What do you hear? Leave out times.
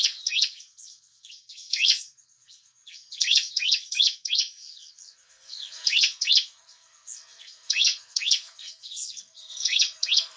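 Bar-winged prinia (ciblek) calling.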